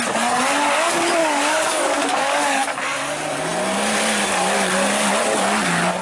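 Off-road 4x4 engine revving up and down hard under load over a steady rushing hiss. From about halfway through it holds at fairly steady revs.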